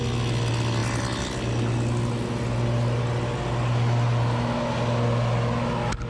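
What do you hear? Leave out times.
Gas string trimmer engines cutting thick overgrown grass.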